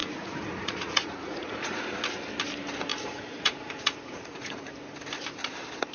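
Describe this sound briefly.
Hands swishing and rubbing cut brinjal (eggplant) pieces in water in a plastic tub, with scattered small splashes and knocks.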